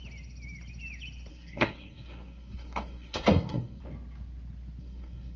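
Birds chirping outdoors for the first second or so, then a wooden panelled door being closed: a sharp click about two seconds in and a short cluster of knocks and clacks around three and a half seconds as it shuts.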